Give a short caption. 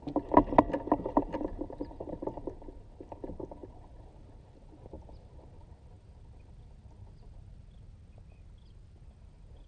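Hobie fishing kayak on calm water.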